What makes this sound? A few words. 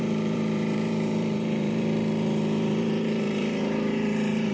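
refrigeration compressor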